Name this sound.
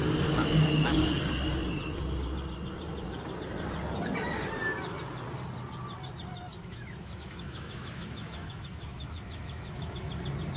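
vehicle engine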